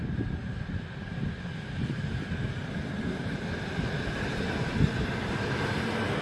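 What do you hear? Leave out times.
ЭТ2М electric multiple unit passing on the track, its wheel and track noise growing steadily louder as it comes close.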